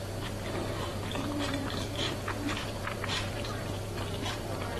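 A person chewing a mouthful of herring-under-a-fur-coat salad with marinated mushrooms, close to the microphone: a string of small, irregular mouth clicks and squelches, over a steady low hum.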